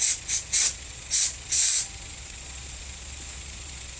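Aerosol hairspray sprayed onto the bangs in six short hissing bursts over about two seconds, the last a little longer.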